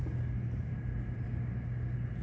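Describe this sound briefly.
A steady low hum of background noise, with no distinct event.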